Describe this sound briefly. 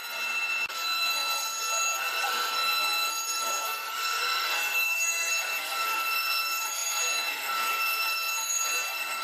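CNC router spindle running at about 20,000 RPM with a steady high-pitched whine, its 1/2-inch ball-nose bit cutting the finishing pass on a turning Douglas fir blank with a hiss of cutting.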